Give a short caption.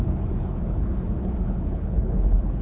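Car driving at highway speed, heard from inside the cabin: a steady rumble of tyre and road noise with engine hum.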